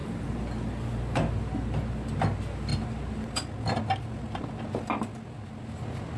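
Steel gears and synchro rings of a Hino truck gearbox mainshaft clinking and tapping against each other as they are fitted by hand: about eight short metallic clinks at irregular intervals over a steady low hum.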